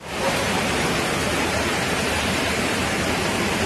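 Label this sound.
floodwater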